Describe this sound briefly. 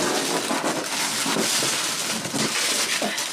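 Cardboard box and its packing rustling and crinkling as hands rummage through the contents.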